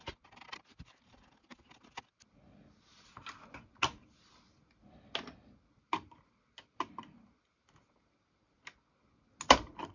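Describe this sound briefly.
Scattered clicks, taps and scrapes of a screwdriver and hands working on the metal chassis and panels of an Aiwa AD-3150 cassette deck.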